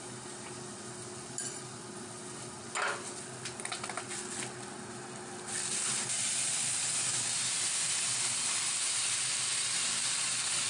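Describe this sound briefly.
Food frying on a hot griddle.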